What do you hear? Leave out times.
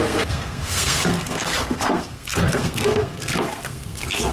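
Raw shredded beef and diced chicken being handled in plastic bags and a pot: wet squelching and sloshing of the meat with plastic-bag rustling, an irregular run of small wet clicks and rustles.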